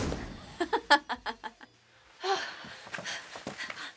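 A quick run of short laughs, then after a brief pause, heavy panting breath.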